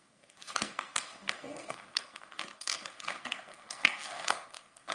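Paper and packaging crinkling and rustling in quick, irregular crackles as a present is unwrapped by hand.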